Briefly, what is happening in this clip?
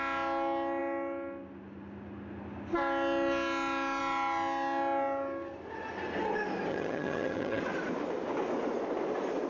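Conrail freight train's multi-chime air horn sounds three blasts as it approaches a grade crossing.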